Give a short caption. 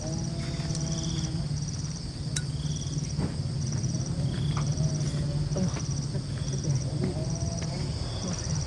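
A faint, steady chorus of insects, crickets or similar.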